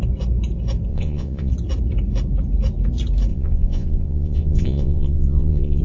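A person chewing food close to the microphone, with many quick wet mouth clicks and smacks over a steady low background rumble. A faint low hum joins about four and a half seconds in.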